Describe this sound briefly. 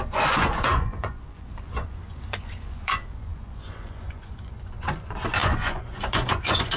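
A frying pan, cookware and plastic storage boxes clattering, knocking and scraping in irregular bursts, with stretches of rustling, as a camping kitchen and portable gas stove are unpacked and set up.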